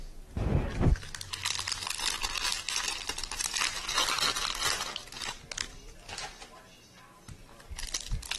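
Plastic wrapper of a trading card pack being torn open and crinkled, faintly, in two spells. There is a soft dull bump about half a second in.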